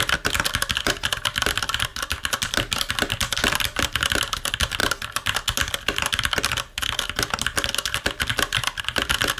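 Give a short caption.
Typing on a Ducky Mecha SF 65% mechanical keyboard with Cherry MX Red switches and a metal plate and body.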